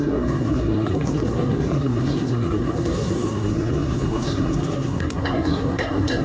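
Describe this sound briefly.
Metal clinks and knocks of a hand tool and hands working against a steel sand-casting flask as casting sand is packed and rammed into the mould, over a steady hum.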